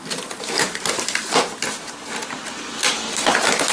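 Hands working a toy blaster free of its cardboard packaging tray: a scatter of light clicks, taps and rustles of cardboard and plastic, sharpest about one and a half seconds in and again near the end.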